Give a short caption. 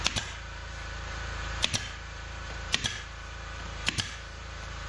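Pneumatic brad nailer firing nails into wooden trim.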